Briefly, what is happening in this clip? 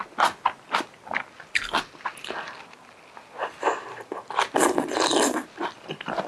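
Close-up eating of luosifen rice noodles: a steady run of wet chewing clicks.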